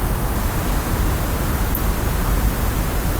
night-cat-fight
Tonight, about 0:30 GMT+2 while recording in the middle of the woods (only 2 houses around) 2 dogs were harassing some cat.
The cat is alive and safe right now (9 hours since recording have passed)
Recorder: h1n + windshield.
cat, night, dog, woods